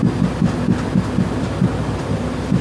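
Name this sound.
thumps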